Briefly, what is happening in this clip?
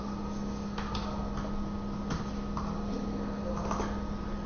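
Steady low hum with a fainter high tone, broken by a few scattered, irregular light clicks and taps.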